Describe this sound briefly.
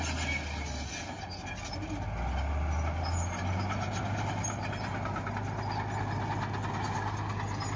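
Diesel engine of heavy earthmoving machinery running hard, its pitch stepping up and down several times as the throttle and load change.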